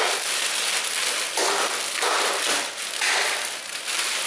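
Clear plastic bag crinkling and rustling in several surges as a speaker is unwrapped from it.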